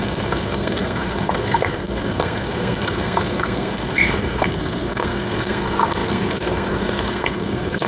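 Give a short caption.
A thin stream of tap water splashing faintly onto a metal mesh vent filter in a sink, with irregular ticks of drops throughout.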